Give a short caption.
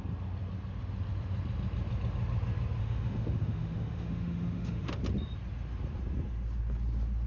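The Studebaker's 305 cubic-inch V8 idling steadily, heard through its exhaust.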